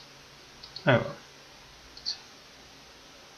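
A few faint, short computer-mouse clicks while charting software is navigated, with one brief murmured vocal sound about a second in.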